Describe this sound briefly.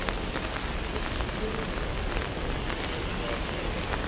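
Steady rain falling, with many individual raindrops ticking sharply close by, over a low rumble.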